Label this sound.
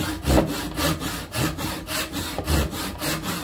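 hand saw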